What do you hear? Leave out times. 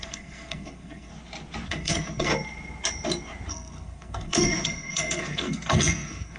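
Scattered clicks and taps of hands working clips and parts inside an opened desktop computer case, some with a short metallic ring.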